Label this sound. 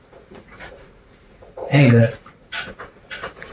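marker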